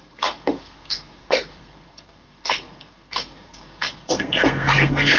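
Glittery slime being squeezed and poked by fingers, giving about eight separate short wet pops and clicks. Near the end a louder rustling sets in, and a single high ringing tone starts just before the end.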